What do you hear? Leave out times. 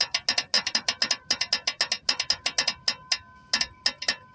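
Plastic HMT toy tractor clicking rapidly as it is pushed along, like a ratchet turning with the wheels.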